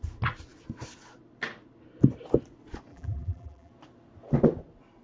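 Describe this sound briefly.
Cardboard boxes handled and moved on a wooden desk: a few scattered light knocks and scrapes.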